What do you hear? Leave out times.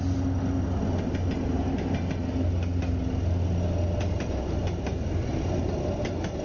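D19E diesel-electric locomotive passing close by.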